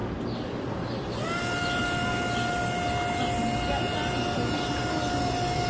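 Small electric motor of a toy kit boat starting up about a second in, rising briefly in pitch as it spins up, then whining steadily at one pitch.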